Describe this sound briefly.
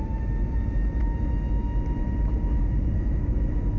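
Jet airliner's engines, heard from inside the cabin, spooling up to takeoff thrust.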